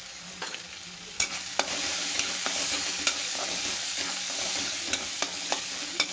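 Onion-tomato masala sizzling in a hot metal kadhai while a flat steel spatula stirs it, the spatula clicking and scraping against the pan every so often. The sizzle gets louder about two seconds in and drops away just before the end.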